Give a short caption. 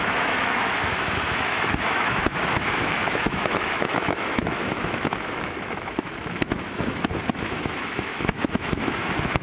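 Fireworks display: aerial shells bursting and crackling in a dense, continuous barrage, the reports so rapid that they run together with no pause.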